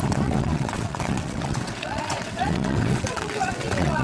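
A pony's hoofbeats as it canters on a wet sand arena, a series of soft irregular thuds, with a person's voice faintly in the background.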